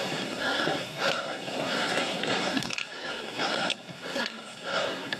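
Mountain biker breathing hard in quick rhythmic breaths, about two a second, over sharp clicks and rattles from a YT Jeffsy mountain bike rolling over rock; the loudest click comes about two and a half seconds in.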